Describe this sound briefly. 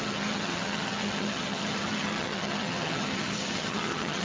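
Busellato JET 200 RT CNC router running and routing panels.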